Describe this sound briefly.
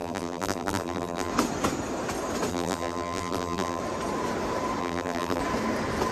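Kalka–Shimla narrow-gauge toy train running, heard from on board: a steady rumble of the coaches with scattered clicks and clatter from the wheels.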